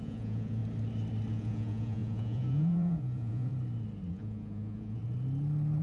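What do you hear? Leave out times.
Lamborghini supercar engines idling with a loud, steady drone.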